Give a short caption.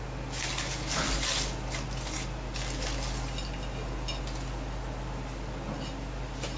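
Baby crow working at leaves with its beak.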